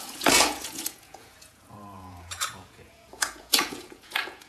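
Aluminium cooking pots clanking: a pressure cooker pan knocking against the rim of a large aluminium pot as cooked jackfruit is tipped and scooped into it, with a series of sharp metal knocks and some scraping in between.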